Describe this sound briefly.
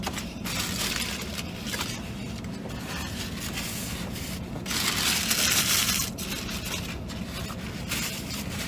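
Chewing a mouthful of fried chicken sandwich, with paper napkins crumpling and rubbing.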